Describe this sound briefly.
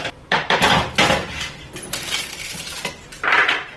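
Irregular clattering and crinkling of a foil-wrapped pot and a metal baking sheet being handled and pressed on a stovetop, in short bursts with brief pauses.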